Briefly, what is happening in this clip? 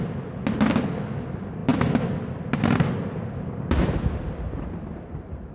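Aerial fireworks shells bursting overhead in a daytime display.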